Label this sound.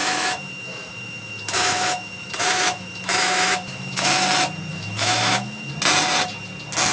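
MIG welder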